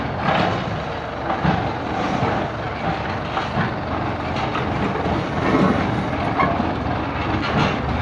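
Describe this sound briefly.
Kubota M95 tractor's diesel engine running steadily as it pulls a three-disc plough through hard, dry soil. Scattered knocks sound over the engine.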